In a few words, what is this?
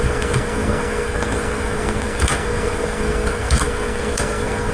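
computer keyboard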